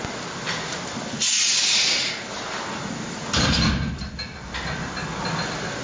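Heavy deadlift of a 315 kg barbell: a sharp hissing breath about one and a half seconds in, a heavy thud as the loaded bar's plates meet the floor about three and a half seconds in, then another hissing breath near the end as the bar is pulled to lockout.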